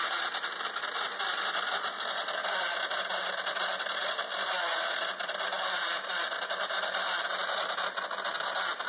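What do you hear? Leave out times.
Bevel gear set in an open engine crankcase half, spun on its shaft by a hand-held power drill: a loud, steady mechanical whir with a constant fine clatter. This is the gear noise being checked.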